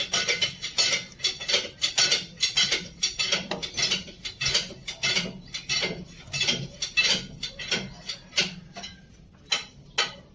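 Quick, irregular clicks and taps of fingers working at a dump truck's metal hydraulic control valve, about two to three a second. They thin out near the end to a few louder single clicks.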